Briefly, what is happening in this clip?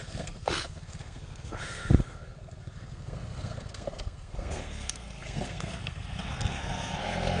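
Quad ATV engine running and revving as it rides over dirt.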